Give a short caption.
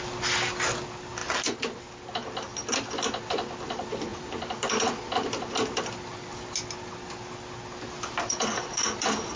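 Irregular metal clicks, taps and rattles of a drill bit being changed in a drill press chuck, the chuck key turning and the bit and tools being handled, over a faint steady hum.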